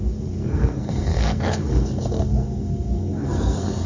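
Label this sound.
putty knife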